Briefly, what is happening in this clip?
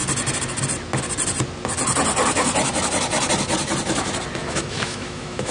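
Pencil shading on paper: faint, quick back-and-forth scratching strokes of the pencil lead, broken by a few short pauses.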